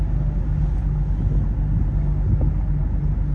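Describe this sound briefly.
Boat engine running steadily.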